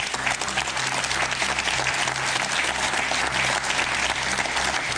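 Audience applause that starts suddenly and continues steadily.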